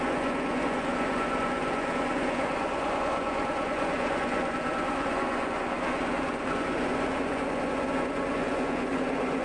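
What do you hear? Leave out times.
Stainless steel soybean cracking and hull-separating machine running steadily, a constant hum over an even mechanical noise.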